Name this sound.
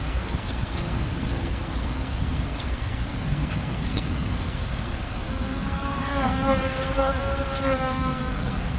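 flying insect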